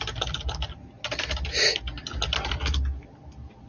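Typing on a computer keyboard: a quick run of key clicks that thins out near the end.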